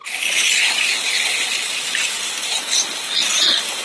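Pistol-grip garden hose nozzle spraying a hard jet of water onto a hand-held reef fish to blast off its scales. It makes a steady hiss that starts just after the beginning, with brief spatters near the end.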